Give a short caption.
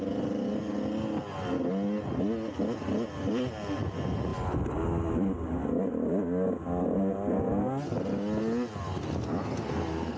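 Dirt bike engine running under way, its revs rising and falling over and over as the throttle is worked through the gears.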